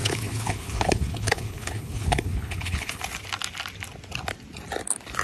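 A dog crunching and chewing dry kibble from a plastic bowl, in irregular crisp crunches. A low rumble underneath fades out about three seconds in.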